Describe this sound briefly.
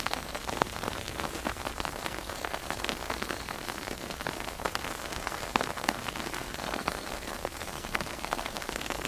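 Steady rain falling, with many close raindrops tapping on an umbrella overhead.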